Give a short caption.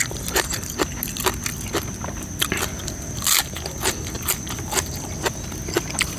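Close-miked eating: a person biting and chewing crunchy food in irregular crisp crunches.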